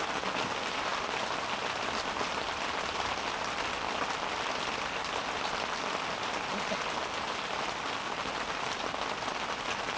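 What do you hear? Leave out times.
Heavy rain falling steadily on the fabric of an Idoogen Stardome tent, an even, unbroken patter.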